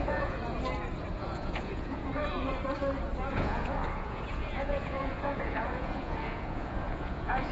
Zhongshan S. Rd., Taipei City - Protest
Protest, Sony PCM D50 + Soundman OKM II